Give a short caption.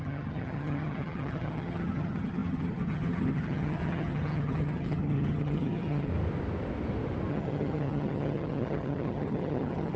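Busy street ambience: car and motorcycle engines running and passing close by, with voices of people on the sidewalk.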